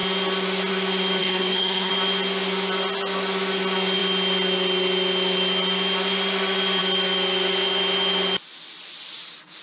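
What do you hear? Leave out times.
Electric random orbital sander running steadily on a wooden board, a constant motor hum with a high whine.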